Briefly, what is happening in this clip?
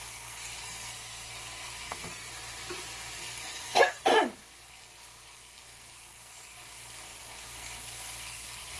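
Tomato and onion masala sizzling steadily in oil in a nonstick wok, stirred now and then with a spatula.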